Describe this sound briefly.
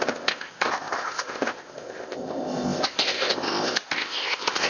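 Skateboard wheels rolling on concrete and asphalt, broken by many sharp clacks of the board popping, hitting ledges and landing.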